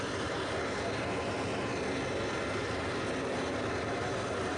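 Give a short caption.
Parked Boeing C-17A Globemaster III running, a loud, steady jet rush at close range.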